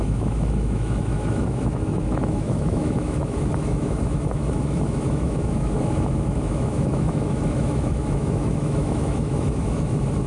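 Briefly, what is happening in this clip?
BMW motorcycle engine running at a steady cruising speed, with wind rushing over the microphone.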